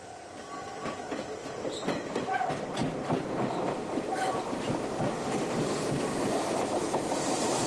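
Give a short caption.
An Izuhakone Railway Sunzu Line electric train approaching and passing close by, its wheels clacking over the rails and squealing.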